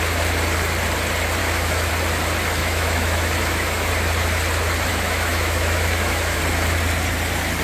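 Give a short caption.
Small rocky mountain creek rushing and splashing over stones: a steady, loud rush of water with a low rumble underneath.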